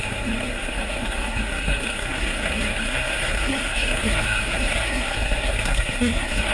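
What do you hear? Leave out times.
Land Rover Discovery TD5's five-cylinder turbodiesel running steadily at low revs as the vehicle crawls over loose rock and mud, picked up by a camera mounted outside beside the front wheel.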